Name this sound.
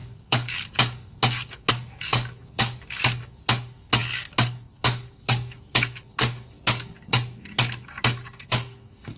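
ratchet wrench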